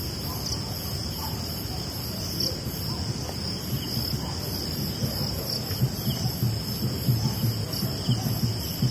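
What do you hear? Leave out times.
Night insects, such as crickets, chirping in a steady high shrill, with a faster pulsing trill above it. A couple of faint clicks and a few faint short lower calls come through beneath it.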